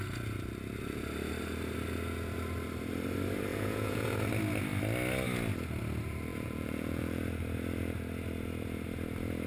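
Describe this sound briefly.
RebelMaster pit bike engine running while being ridden, its pitch rising and falling with the throttle. Several sharp knocks and rattles come from the bike jolting over rough ground.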